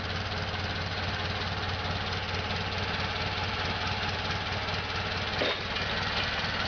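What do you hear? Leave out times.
Clark C500-50 propane forklift's engine running steadily.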